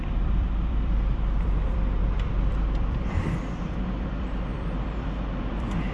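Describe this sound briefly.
Steady hum and rush of an automatic car wash tunnel, heard from inside a closed car cabin.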